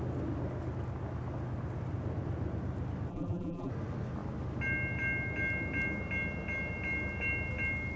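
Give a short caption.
Norfolk Southern freight train's diesel locomotives rumbling steadily and growing louder as the train approaches.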